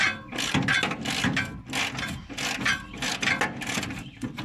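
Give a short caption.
Ratchet wrench on a socket extension clicking rapidly as the radiator's securing bolts are wound out.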